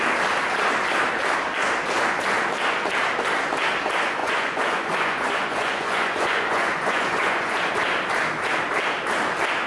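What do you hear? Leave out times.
Audience applauding.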